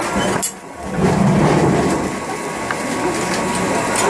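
Metal clinks and clanks from the hinged mold plates of a rotating matsugae-mochi baking machine being handled, with a sharp clank about half a second in and a lighter one near three seconds.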